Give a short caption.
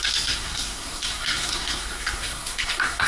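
Mustard seeds frying in hot oil in a small pan.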